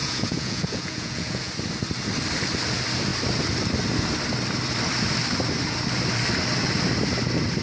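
Suzuki outboard motor running steadily at cruising speed on a small motorboat, mixed with the rush of churning wake water and wind buffeting the microphone.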